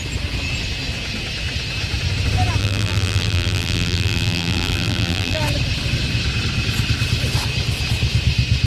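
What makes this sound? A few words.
vehicle engine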